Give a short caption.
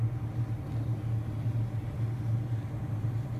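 Steady low machinery hum throughout.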